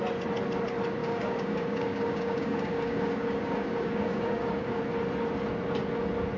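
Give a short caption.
Steady drone of ship's machinery with a constant hum, heard on a freighter's deck.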